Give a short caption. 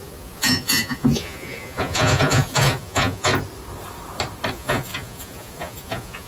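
Large watercolour brush being worked in a paint palette to mix a grey-blue wash: quiet clusters of taps, clicks and scrapes with short pauses between.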